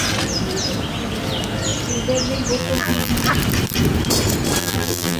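Small birds chirping in a run of short, high, falling calls, then two sharp knocks about two and a half and three and a half seconds in as a metal kadai is set onto a clay wood-fired stove.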